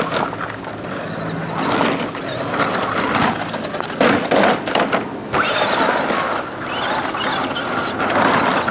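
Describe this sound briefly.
Electric RC short course truck (Team Associated SC10, brushed Kyosho Le Mans 240ST motor) running on a dirt track, its motor and drivetrain whine rising and falling with the throttle over the noise of the tyres on dirt.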